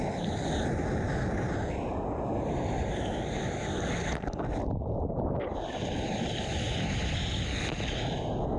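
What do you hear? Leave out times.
Seawater rushing and splashing around a GoPro held at water level, with wind buffeting the microphone.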